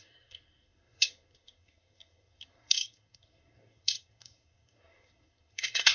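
Small stone beads clicking as they are handled and dropped, four sharp single clicks a second or so apart, then a short crinkly rustle of the clear plastic bead packet near the end.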